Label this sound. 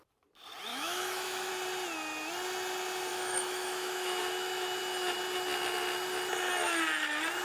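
die grinder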